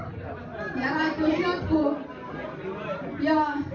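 A woman singing into a microphone, with long held notes and gliding pitch, over a low murmur of audience chatter.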